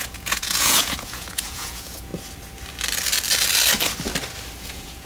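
Hook-and-loop fastener straps of a leg compression wrap being pulled open: two drawn-out ripping sounds, the first building to a peak about a second in, the second from about three to four seconds.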